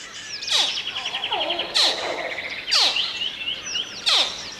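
Crocodile hatchlings calling: a sharp, falling chirp about once a second, over a steady high trill and smaller chirps.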